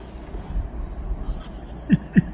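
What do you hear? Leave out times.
Scattered light clicks and taps of a toy carrom board's striker and coins as shots are flicked.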